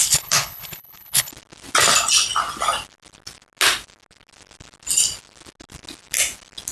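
Plastic K'nex construction pieces being handled and snapped together: a series of separate faint clicks, with a longer clatter of pieces about one and a half seconds in.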